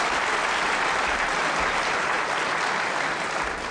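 Audience applauding a shot, the clapping dying away near the end.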